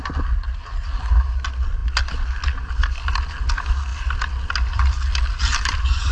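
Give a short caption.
Ice hockey skates scraping and carving on rink ice, with scattered sharp clicks of sticks on puck and ice. A steady low wind rumble on the microphone of a camera worn by a moving skater lies under it all.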